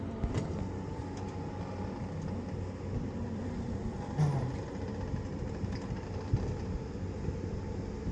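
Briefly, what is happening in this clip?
Heavy diesel machinery in a rock quarry: excavator and dump-truck engines running.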